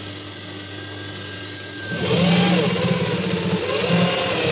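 Industrial sewing machine: its motor hums steadily, then about one and a half seconds in it starts stitching fabric, its speed rising and falling, and stops just before the end.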